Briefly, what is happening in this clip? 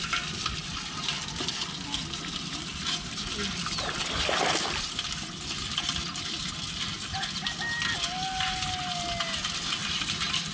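Shallow river water trickling and splashing as hands work a bamboo fish trap in it.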